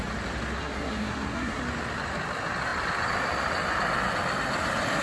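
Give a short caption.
Diesel engines of heavy lorry tractor units pulling away one after another, their pitch rising and falling as they accelerate.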